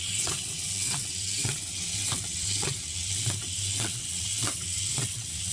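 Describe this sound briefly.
A Meccano walking horse powered by a pre-war clockwork motor, running with a steady whirr and a low hum.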